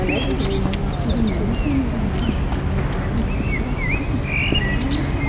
Jardin Botanique de Strasbourg par une journée ensoleillée